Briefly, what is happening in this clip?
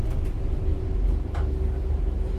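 Open-top double-decker sightseeing bus under way: a heavy low rumble with a steady whine, and a few short knocks or rattles.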